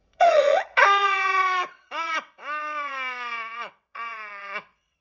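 A person laughing hard behind their hand: about five drawn-out, high-pitched laughs, each sliding down in pitch, the later ones lower.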